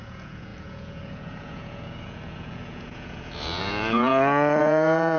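A cow mooing once, close by: one long call of about two seconds that rises in pitch at the start, then holds and cuts off suddenly. Before it there is only a steady low rumble.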